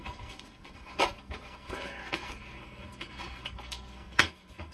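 Cardboard and plastic figure packaging rustling and scraping as the pieces of the figure are pulled out of the box, with a knock about a second in and a sharp click near the end.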